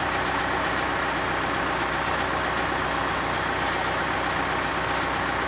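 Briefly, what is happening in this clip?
Case 580 Super L backhoe's diesel engine idling steadily close by.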